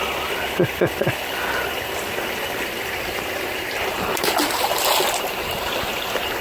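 Shallow creek water trickling faintly and steadily, broken by a few short sharp clicks and knocks: three about a second in and a small cluster a little after four seconds in.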